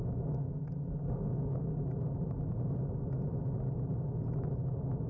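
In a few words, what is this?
vehicle engine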